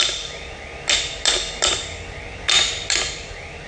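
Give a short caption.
Hand hammer striking steel tubes tack-welded to a steel plate table.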